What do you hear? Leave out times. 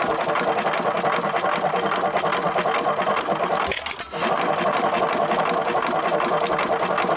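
A 2 HP Sparta Economy single-cylinder hit-and-miss gas engine running in its as-found original condition.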